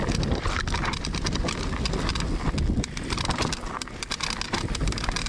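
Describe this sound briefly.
Mountain bike ridden fast down a dirt forest trail: steady tyre noise on dirt and roots with constant clattering and rattling of the bike over bumps.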